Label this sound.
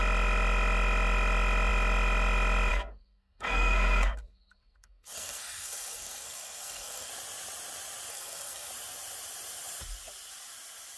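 air compressor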